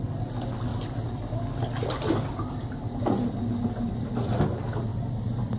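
Colormaq Pioneer tub washer running: a steady motor hum while the agitator churns soapy water, with a few louder knocks and sloshes in the middle.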